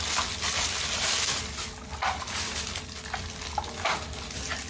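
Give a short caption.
Plastic wrapping crinkling and cardboard rustling as stick-vacuum parts are unpacked from their box.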